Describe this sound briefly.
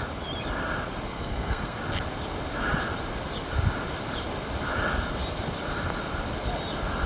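Outdoor birdsong and a steady high insect hum.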